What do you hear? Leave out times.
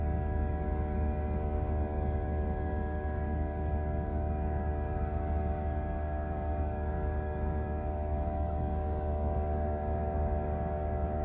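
Airliner engines droning inside the passenger cabin during the descent to land.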